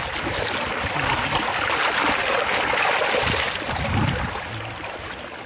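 Floodwater from a brimming village pond gushing out fast through a narrow drainage channel: a steady rush of water, louder in the middle and fading near the end.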